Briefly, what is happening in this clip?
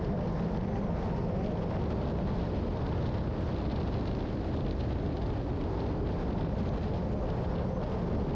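Sea-Doo RXT-X 300 jet ski running steadily at speed, its supercharged three-cylinder engine drone mixed with the rush of spray and wake. Heavy wind noise on the handlebar-mounted camera's microphone.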